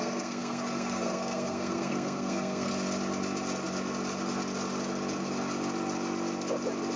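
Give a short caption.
Homemade leaf chopper-grinder machine running steadily at constant speed, with an even machine hum that does not rise or fall.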